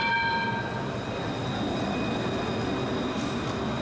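An Alstom Citadis 403 tram passing close by: a steady rumble with a thin, steady electric whine above it. A short bell-like ring sounds right at the start.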